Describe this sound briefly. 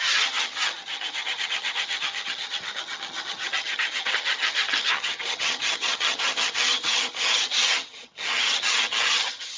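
A wooden hoe handle being hand-worked.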